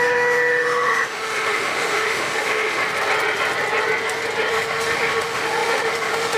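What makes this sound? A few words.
model train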